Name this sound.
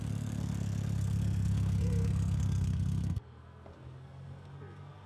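car horn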